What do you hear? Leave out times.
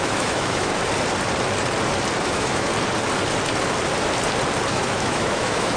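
Heavy rain falling steadily: an even hiss with faint scattered drop ticks.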